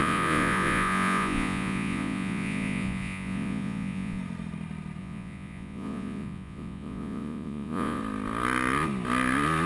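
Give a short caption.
Four-stroke single-cylinder engine of a 2009 Yamaha YZ250F motocross bike being ridden hard on a dirt track, heard on board, its pitch rising and falling again and again as the rider opens and shuts the throttle and shifts.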